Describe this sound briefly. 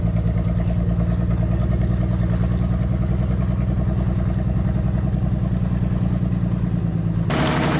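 Pickup truck engine running while driving, a steady low engine sound with road noise.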